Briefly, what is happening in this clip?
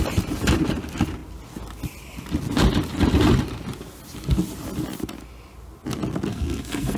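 Cardboard box being handled and pried at to get its lid off: irregular rustling, scraping and knocking of cardboard.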